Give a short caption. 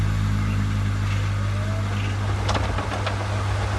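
Front-loading washing machine running through a wash cycle, with a steady low motor hum and the rumble of the drum turning with water.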